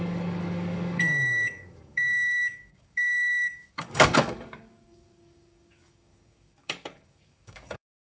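Microwave oven finishing its run: its low hum winds down as the timer reaches zero and it beeps three times, then a loud clunk as the door opens. Two short clicks follow near the end.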